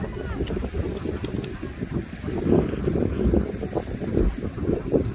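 Wind buffeting the microphone: a low, uneven noise rising and falling in gusts. A distant voice calls out briefly near the start.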